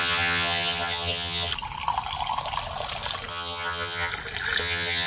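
A stream of water running into a mug, filling it.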